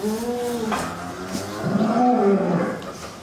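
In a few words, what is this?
cow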